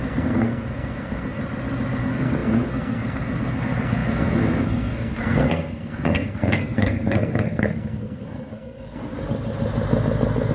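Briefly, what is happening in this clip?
Scania 164L 480 V8 truck engine with an open exhaust, revving and pulling away.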